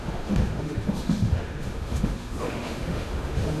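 Bodies thudding on grappling mats during jiu-jitsu training: several dull impacts about half a second apart in the first half.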